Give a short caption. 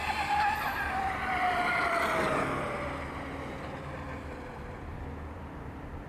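Traxxas X-Maxx 8S electric RC monster truck's brushless motor and drivetrain whining as it drives on asphalt.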